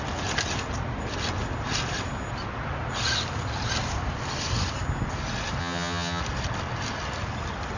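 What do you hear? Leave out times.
Traxxas TRX-4 Sport RC crawler climbing over a pile of logs, its paddle tires scraping on bark and crunching dry leaves in irregular bursts over a steady low rumble.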